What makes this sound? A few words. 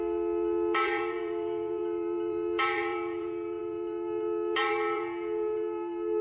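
bell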